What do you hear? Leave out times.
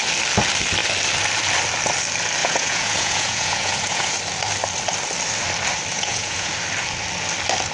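Choy sum and tofu sizzling in oil in a non-stick pan while being stir-fried, with a wooden spatula clicking and scraping against the pan now and then.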